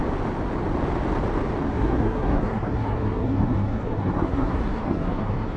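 Triumph Speed Triple 1200 RS's three-cylinder engine running at a steady road speed, mixed with wind rushing over the microphone; the level holds even throughout.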